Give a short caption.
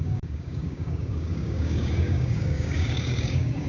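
Busy street traffic: vehicle engines running as a steady low rumble.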